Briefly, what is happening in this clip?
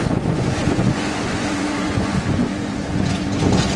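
Wind buffeting the microphone over the steady low drone of a bus engine, as heard from the open upper deck of a moving sightseeing bus.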